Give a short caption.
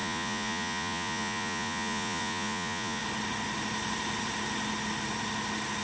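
Heavy machinery running steadily, a loud constant hum that does not change in pitch, from the machinery that tilts and levels a large film-set platform.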